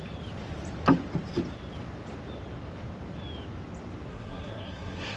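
A bird chirping outdoors in short high notes repeated about once a second, with two wooden knocks about a second in as a piece of 2x4 window framing is handled.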